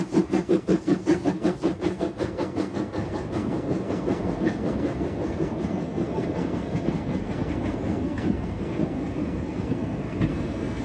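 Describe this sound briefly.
1944 Peckett & Sons 0-6-0 saddle tank steam locomotive approaching and passing close by.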